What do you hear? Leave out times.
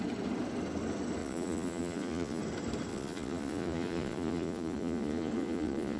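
Märklin H0 model freight train rolling past on its track: a steady rumble of the freight wagons' wheels on the rails.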